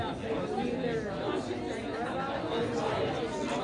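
A roomful of students talking in pairs all at once: a steady, overlapping hubbub of many voices.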